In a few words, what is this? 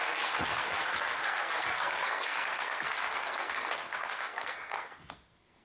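audience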